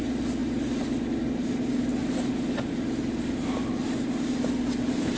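Steady hum of a running car heard inside its cabin, with soft rustling and a few faint ticks as a fleece blanket is folded.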